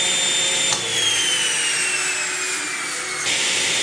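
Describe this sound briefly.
Table saw running with a crosscut sled.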